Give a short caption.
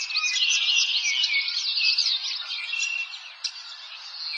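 A dense chorus of small songbirds chirping and twittering, many quick high calls overlapping without a break, over a faint steady hiss.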